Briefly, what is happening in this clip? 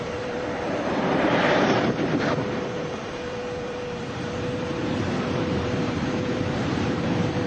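TGV V150 high-speed test train running at about 570 km/h.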